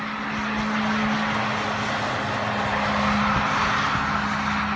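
Red fire engine driving past on the highway, its engine hum and tyre noise swelling to a peak about three seconds in and then easing off.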